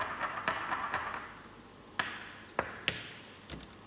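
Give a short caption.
Ceramic pestle scraping and grinding round a ceramic mortar in quick strokes, working ground fluconazole tablet powder into water to make a suspension.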